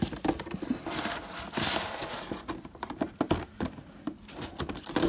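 Fingernails picking and scratching at a seal sticker on a thin clear plastic box, with small clicks and crinkles of the plastic. There is a longer scraping stretch about a second in as the sticker peels, and sharper taps near the end.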